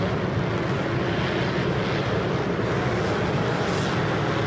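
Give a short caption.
Many demolition derby car engines running and revving at once, a dense, steady, loud mass of engine noise inside a roofed stadium.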